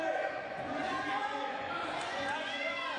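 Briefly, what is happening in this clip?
Spectators shouting and yelling at once in a gymnasium, many overlapping voices echoing in the large hall.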